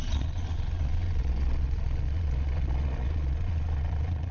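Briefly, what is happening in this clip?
Go-kart running at speed around the track, heard from a camera mounted on the kart: a loud, steady, heavy low rumble with motor noise on top.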